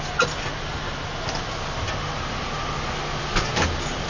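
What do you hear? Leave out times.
Interior running noise of a moving long-distance bus: a steady low drone with road noise.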